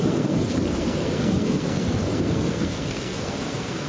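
Thunder rumbling low and continuously over the hiss of steady rain, easing a little in the second half.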